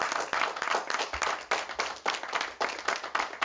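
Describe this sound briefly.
Audience applauding in a small hall: many hands clapping in a dense, continuous patter.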